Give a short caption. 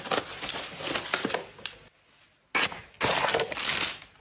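Objects being handled by hand, rustling and clattering in three bursts.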